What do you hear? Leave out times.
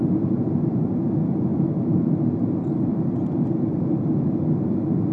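Steady cabin noise inside a jet airliner: an even, low rushing sound that holds unchanged throughout.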